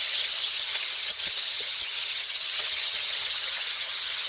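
Pieces of hilsa fish frying in hot oil in a wok: a steady sizzle with fine crackling.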